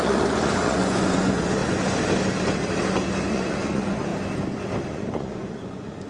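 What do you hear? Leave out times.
Kominato Railway KiHa 200 diesel railcar sounding one short horn blast as it departs.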